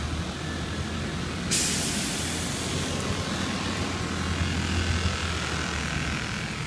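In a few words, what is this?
mechanical hum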